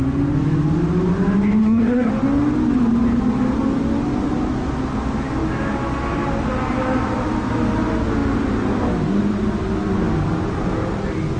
Jacksons Ln, Scarborough, UK - Gold Cup 2020 ...
Gold Cup 2020 ... sidecars and classic superbike pactices ... Memorial Out ... Olympus LS14 intgral mics ...